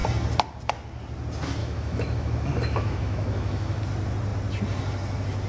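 A hammer tapping on the top bearing cap and shaft of a 1.5 HP Bridgeport milling-machine motor to free the cap: two sharp knocks about half a second in, a quarter second apart, then a few faint clinks, over a steady low hum. The cap is stuck because it came up with the whole shaft, a sign the bottom bearing is not holding as it should.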